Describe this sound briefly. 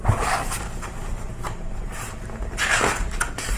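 A large picture book being handled and its pages turned: several soft, brief rustles.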